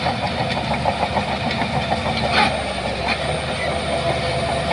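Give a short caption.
Shantui DH17 crawler bulldozer running as it pushes sand, its diesel engine steady under the rattling clank and occasional squeal of its steel tracks.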